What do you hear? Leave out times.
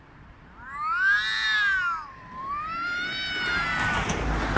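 A cat's courtship yowling, the drawn-out mating call heard at night: two long wailing calls that rise and fall in pitch.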